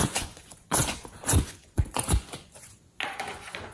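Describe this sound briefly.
Hands squishing, folding and stretching sticky slime, making irregular wet clicks and pops. The sounds come thick in two busy stretches.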